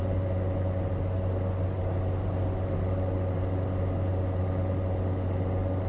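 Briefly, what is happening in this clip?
Cessna 208 Caravan's single Pratt & Whitney PT6A turboprop engine and propeller running steadily in flight, heard inside the cockpit as a loud, even drone with a deep hum.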